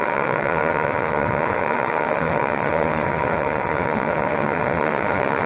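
Electric locomotive standing at a platform with its equipment running: a steady hum with a constant whine, unchanging throughout.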